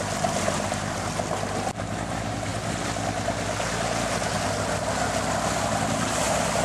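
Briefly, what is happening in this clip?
Boat engine running steadily under way, a low hum mixed with rushing water from the wake and wind on the microphone.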